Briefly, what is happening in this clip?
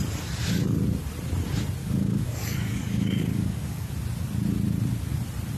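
Domestic cat purring steadily while having its chin and cheeks scratched.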